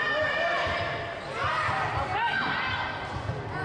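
Athletic shoes squeaking on a gym floor in short rising and falling chirps during a volleyball rally, with players' and spectators' voices in the gym.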